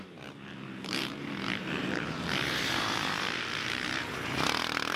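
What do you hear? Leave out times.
Several motocross dirt bikes racing, their engines revving up and down with the throttle.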